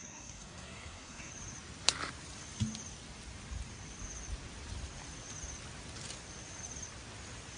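An insect chirping in short, high, buzzing pulses about once a second, over quiet outdoor background. Two light knocks come about two seconds in.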